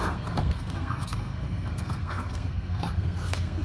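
Light, scattered thuds of bare hands and feet landing on an inflatable air track mat during gymnastic walkovers, over a steady low background rumble.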